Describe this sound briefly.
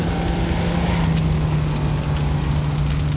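Firefighting at a burning building.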